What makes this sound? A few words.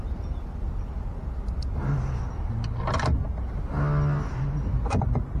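electric motor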